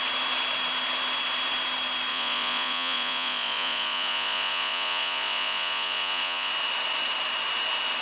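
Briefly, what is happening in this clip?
Corded electric drill running in reverse, a small left-hand bit drilling into a broken bolt sheared off in an axle.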